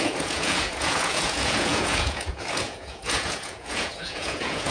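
Gift wrapping paper rustling and crinkling in an irregular string of short crackles as a beagle noses and pulls at a wrapped present.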